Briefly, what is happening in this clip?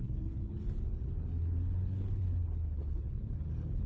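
BMW E30 M3's S14 four-cylinder engine heard from inside the cabin while driving.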